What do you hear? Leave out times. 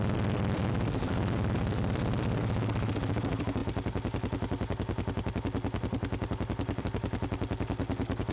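Motorcycle engine running on the move, a rapid train of exhaust beats over a rushing wind and road noise.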